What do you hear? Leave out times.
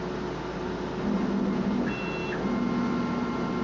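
Stratasys Dimension BST768 3D printer running with a steady hum.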